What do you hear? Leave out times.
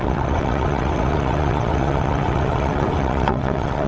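Old tractor's engine running steadily at a low note.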